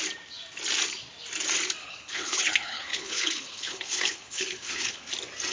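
A cow being milked by hand: rhythmic hissing squirts of milk streaming into a vessel, about two squirts a second.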